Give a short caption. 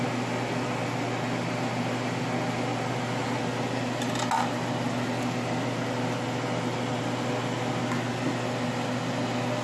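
Steady motor hum from a fan-type appliance, holding a constant low tone.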